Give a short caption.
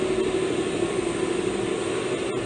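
A steady machine drone with a constant hiss over it, unchanging throughout.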